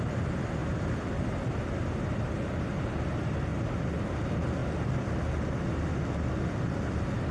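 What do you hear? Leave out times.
Light aircraft engine and propeller droning steadily, heard from inside the cockpit.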